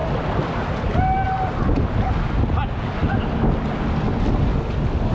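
Whitewater rushing steadily, with wind buffeting the microphone.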